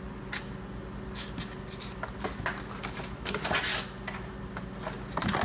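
Light cardboard tapping and rustling as kittens paw at and climb an empty cereal box. About five and a half seconds in, the box tips over and hits the hardwood floor with a loud clatter.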